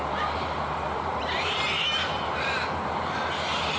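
A bird calling: a cluster of calls about halfway through, the loudest sound here, then a fainter call and another brief call near the end, over a steady low background hum.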